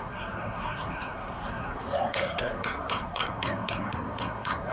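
Fingers snapping repeatedly to call puppies, a row of sharp snaps at about four a second starting about halfway through.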